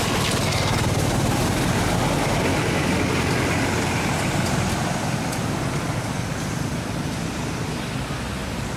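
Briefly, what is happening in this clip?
Passing road traffic over a steady background rumble.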